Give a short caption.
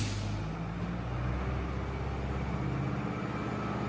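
Silage bagging press with bag vacuuming in operation: a motor drone with shifting low tones, broken by about seven sudden sharp hisses of air.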